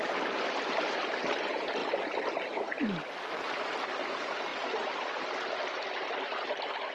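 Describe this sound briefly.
A mountain brook running, swollen with rain and snowmelt runoff.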